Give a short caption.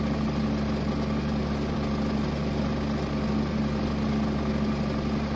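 A steady mechanical hum with a low drone that does not change.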